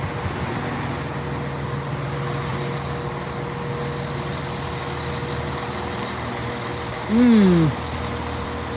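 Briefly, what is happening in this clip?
Northern Class 156 diesel multiple unit 156460 idling at the platform, its underfloor diesel engine giving a steady hum.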